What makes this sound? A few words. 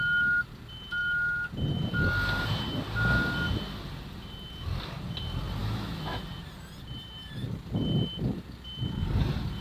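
reverse alarm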